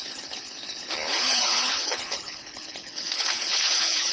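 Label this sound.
chainsaw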